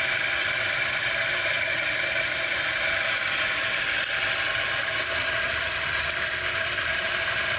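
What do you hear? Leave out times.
Homemade brushless motor belt-driving a small water pump, running at steady speed with a constant whine. Water jets from the pump's outlet and splashes into a metal basin.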